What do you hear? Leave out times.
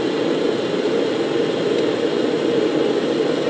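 Small metal-melting furnace's burner running with a steady rushing noise, heating a crucible of cast iron to melting.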